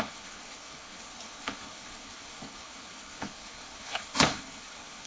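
A handful of separate clicks from a computer mouse and keyboard, spaced unevenly, with one louder click late on.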